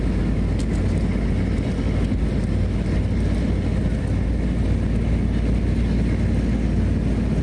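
A large engine idling close by, a steady low drone with a hum that does not change.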